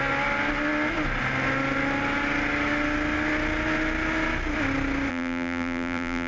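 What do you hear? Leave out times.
Lotus 91 Formula One car's Cosworth DFV V8, heard onboard at racing speed, its note rising and falling through the corners and gear changes.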